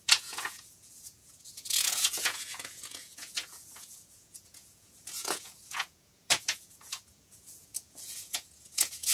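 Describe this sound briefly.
Pages of a handmade paper notebook turned one after another by hand.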